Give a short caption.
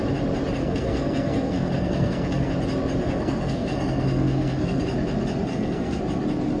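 Horizontal hammer mill running while crushing scrap aluminium engine blocks: a loud, steady low drone with a fast, dense rattle over it.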